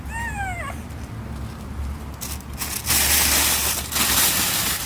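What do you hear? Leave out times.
Nylon pop-up play tunnel crinkling and rustling in repeated bursts as a Boston terrier puppy scrambles in and around it. Early on there is a single short rising squeak from a puppy.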